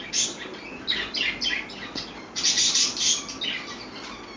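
Small birds chirping: a rapid scatter of short, high chirps, busiest around the middle, over a faint steady background hiss.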